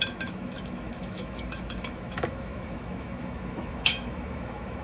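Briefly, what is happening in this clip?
A plastic spoon scraping and tapping ground spices off a plate into a mixing bowl, with light scattered ticks.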